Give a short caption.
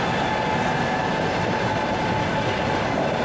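Double-decker passenger coaches rolling past on the rails: a steady rumble of wheels on track, with clickety-clack as the wheelsets cross rail joints.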